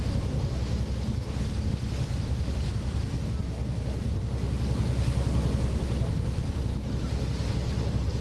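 Tour boat's engine running with a steady low drone, with wind buffeting the microphone and the rush of water along the hull.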